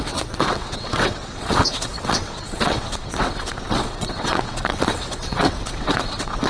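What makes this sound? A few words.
footsteps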